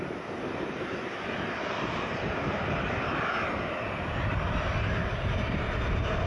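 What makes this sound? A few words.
jet engine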